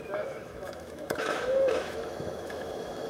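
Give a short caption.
Fireworks launching close by.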